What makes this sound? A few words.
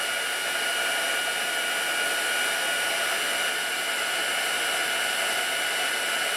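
heat gun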